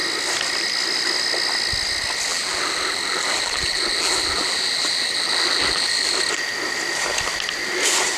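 Night chorus of frogs and insects trilling steadily at several high pitches; one of the trills stops about six and a half seconds in. A few soft clicks near the end.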